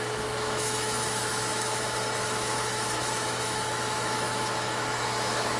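Shop vac motor running with a steady whine while its hose nozzle sucks metal chips off a milled part, with a brighter rush of air and chips for a couple of seconds. It is switched off at the end and its pitch starts to fall as it winds down.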